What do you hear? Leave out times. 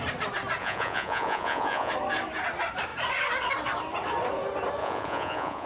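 A flock of country chickens, hens and roosters together, clucking and calling over one another in a steady, dense chatter.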